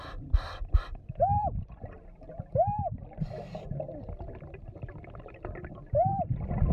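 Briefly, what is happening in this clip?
Scuba diver breathing underwater through a regulator.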